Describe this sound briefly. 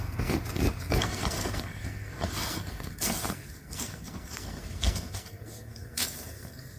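Work noises of clearing snow: a pick-mattock scraping and knocking on snow and frozen ground beside a woven plastic tarp, with crunching in the snow. Scattered sharp knocks.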